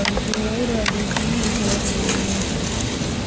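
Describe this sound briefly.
Wind buffeting the microphone as a steady low rumble.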